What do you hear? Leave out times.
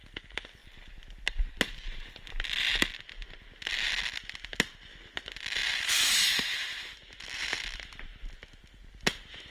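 Fireworks going off one after another.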